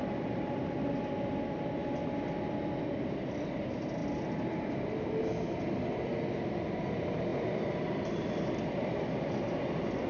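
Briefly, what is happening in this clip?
Singapore MRT electric train running through a tunnel, heard from inside the passenger car: a steady, loud rumble of wheels on rails with a constant motor whine above it.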